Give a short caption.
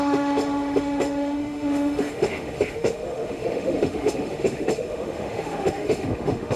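Indian Railways passenger coaches running past close by, their wheels clattering over rail joints in a steady rhythm of loud clicks.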